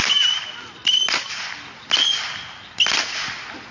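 A battery of small whistling fireworks firing in a string: five sharp cracks about a second apart, several with a brief high whistle.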